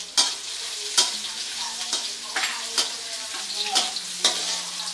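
Chopped onion and garlic sizzling in hot oil in a metal wok, with a metal spatula scraping and knocking against the pan as it is stirred, about twice a second.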